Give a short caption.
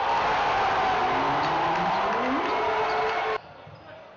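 Game sounds in a gym: a basketball dribbling on the hardwood court and voices shouting.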